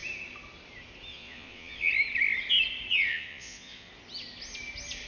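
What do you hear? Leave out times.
Birds chirping: a run of many short, high, arched chirps.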